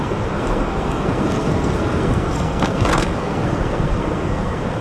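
Steady sea surf and wind noise, with a brief louder rush about three seconds in.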